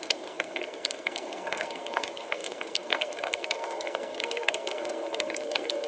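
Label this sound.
handling items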